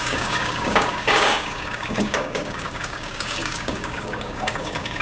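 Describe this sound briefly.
Eggs sizzling and crackling in a cast iron skillet heated until it just barely smokes, with a couple of sharper cracks as more eggs are broken over the pan.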